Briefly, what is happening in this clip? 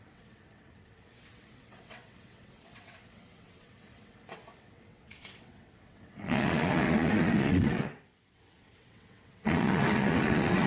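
Propane torch on full flame, a loud steady rush, in four stretches.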